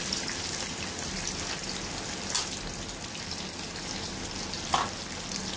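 Quartered boiled potatoes sizzling steadily in hot oil in a kadhai as they fry. Two short metal clinks, about two and a half and five seconds in.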